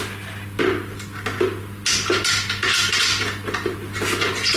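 Hands handling an Einhell oil-free air compressor's plastic housing: a run of short knocks and scrapes, busiest about halfway through. The compressor is not running.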